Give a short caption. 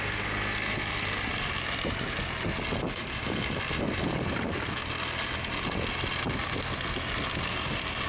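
Kick scooter rolling fast down an asphalt road: a steady rushing rumble of small hard wheels, broken by frequent irregular clacks and knocks as the deck and wheels hit bumps and cracks.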